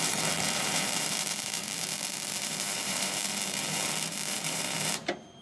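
MIG welding arc on steel hull plate, a steady crackling hiss that stops abruptly about five seconds in as the welder lets off the trigger. A low steady hum carries on after.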